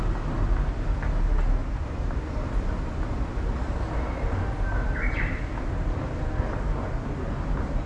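Steady low rumble of an underground subway station, with a short beep-like tone about four and a half seconds in.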